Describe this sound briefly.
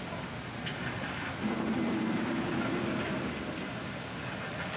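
Chestnuts and hot river sand churning in a large iron roasting pan around a central stirring shaft.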